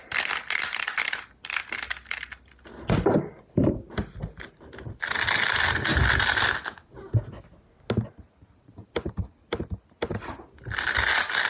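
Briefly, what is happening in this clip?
Plastic Square-1 puzzle being turned fast by hand.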